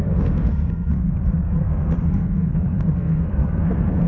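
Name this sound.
wind noise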